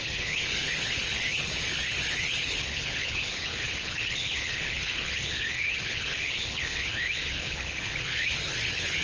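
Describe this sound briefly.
Outdoor ambience of small birds chirping rapidly over a steady insect chorus.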